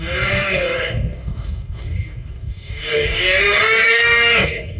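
A young heifer calf bawling twice: a short call, then a longer, louder one that cuts off suddenly.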